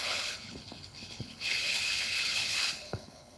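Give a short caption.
Small hobby servo motors turning an ultrasonic sensor head: a faint whirring in two runs.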